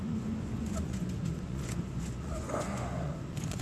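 Grass rustling as a hand grabs a landed bluegill: scattered short crackles, over a steady low drone.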